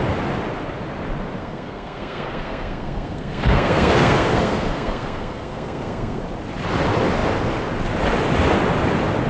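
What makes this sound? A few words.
ocean waves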